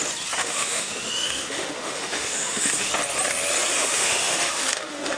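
Two radio-controlled monster trucks racing across concrete: a steady rush of motor, gear and tyre noise with a high whine that rises and falls.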